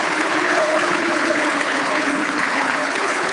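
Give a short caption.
Large crowd applauding steadily, with voices mixed in under the clapping.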